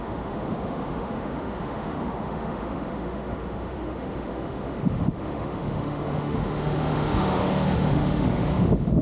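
Steady road traffic noise, swelling as a motor vehicle passes close by in the second half, loudest near the end.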